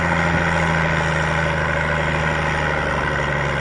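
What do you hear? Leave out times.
Farm tractor's diesel engine pulling a weight-transfer sled, running steadily under heavy load, its pitch sagging slightly as it lugs down.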